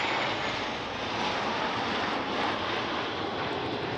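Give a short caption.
Four F-16 Fighting Falcons flying past in close formation, their Pratt & Whitney F100 turbofans a loud, steady jet roar.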